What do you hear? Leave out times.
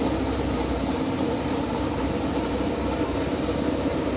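Ducati MotoGP race bike's engine idling steadily on its paddock stands, a loud even drone with no revving.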